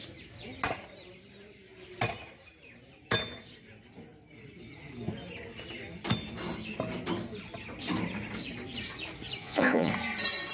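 Butcher's cleaver chopping beef on a wooden block: four sharp single chops spaced one to three seconds apart, then a louder scuffling noise near the end.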